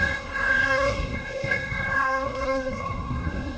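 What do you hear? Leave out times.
2200kv Turnigy brushless outrunner motor and propeller of an RC parkjet whining in flight, a steady tone that wavers a little in pitch, with wind rumble on the microphone.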